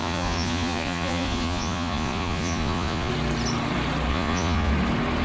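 Soy sauce and calamansi juice simmering in a hot wok with garlic and onions: a steady sizzling hiss with small scattered pops.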